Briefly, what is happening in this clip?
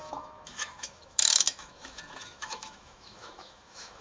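Scattered metallic clinks and knocks of a socket and ratchet being fitted onto a brake caliper bolt, some with a short ring.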